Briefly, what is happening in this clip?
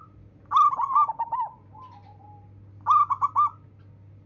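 Zebra dove (perkutut) cooing.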